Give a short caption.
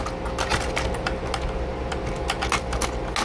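Plastic LEGO pieces and a minifigure being handled and pulled apart: irregular small clicks and clacks.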